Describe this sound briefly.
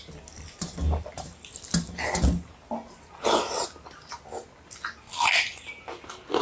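Close-up eating sounds of two people eating watery rice by hand: wet squelching and sloshing as fingers mix rice in water, with chewing, biting and lip smacks in an irregular run of short clicks.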